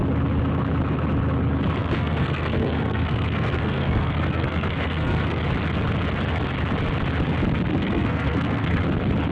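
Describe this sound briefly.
Engine fed by a 1968 Carter AVS four-barrel carburetor idling steadily, heard close up under the hood.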